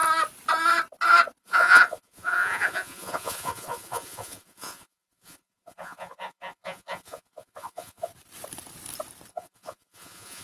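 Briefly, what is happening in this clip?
Broody hens clucking as they jostle over a shared clutch of eggs.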